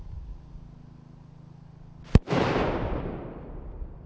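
Xplode MK5 flashbang, an airsoft pyro grenade, going off with a single sharp bang about two seconds in, followed by a rushing tail that dies away over about a second and a half.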